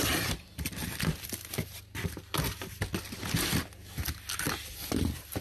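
Utility knife slitting the packing tape along a cardboard box's seam, a scrape at the very start, followed by the cardboard flaps being pulled open and handled, with irregular rustles and knocks of cardboard.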